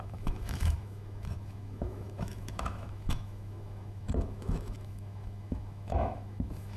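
Hand carving blade cutting and paring into wood: short sharp cuts and scrapes at irregular intervals, the loudest about five and a half seconds in, over a steady low hum.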